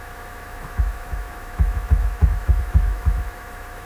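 A run of about eight soft, low, irregular thumps over a couple of seconds in the middle, over a faint steady electrical hum.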